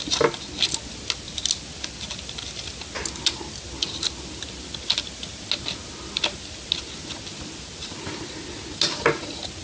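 Light, irregular clicks and taps of a plastic N scale locomotive body shell being worked back onto its chassis by hand with a small screwdriver, with two sharper clicks near the end.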